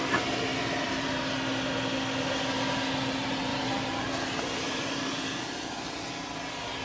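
Steady mechanical background noise with a faint low hum, and one brief click about half a second in.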